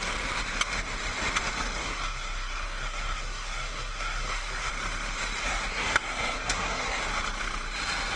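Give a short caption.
Go-kart engine running at speed, heard from onboard the kart, with a steady low rumble underneath.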